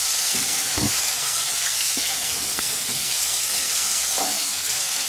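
Sliced green onions sizzling in hot oil in a kadai, stirred with a wooden spatula, with a steady hiss and a few light knocks of the spatula against the pan.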